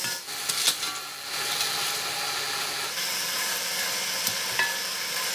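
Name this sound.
frying pan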